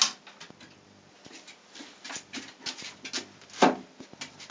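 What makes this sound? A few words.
tabletop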